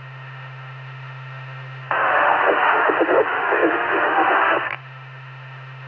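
Police scanner radio channel with a steady low hum under it. About two seconds in, a transmission keys up carrying only loud static-like noise for nearly three seconds, then cuts off sharply, typical of an open mic on the channel.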